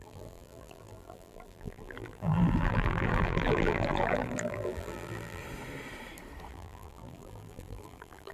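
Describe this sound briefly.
Water sound.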